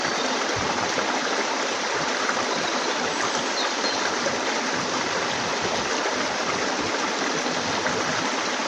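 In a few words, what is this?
stream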